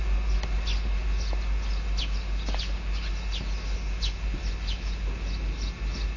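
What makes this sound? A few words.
bird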